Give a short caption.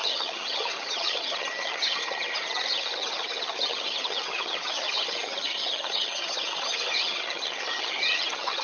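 Mutton pieces frying in hot oil in a nonstick pan: a steady, dense sizzle of many small crackles.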